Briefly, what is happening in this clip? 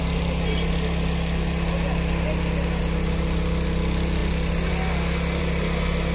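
An engine running steadily at a constant speed, an even low hum that does not change in pitch or loudness.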